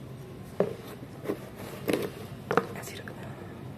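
Handling noise from a metal spinning reel and its cardboard box: about five soft, scattered clicks and knocks as it is moved and set down.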